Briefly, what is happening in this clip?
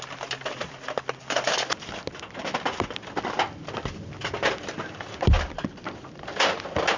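Camping gear being handled.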